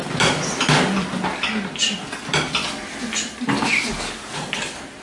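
A plastic cage shelf knocking and clattering against the metal wire bars of a rat cage as it is fitted into place: a run of irregular sharp clicks and knocks, the loudest about a second in.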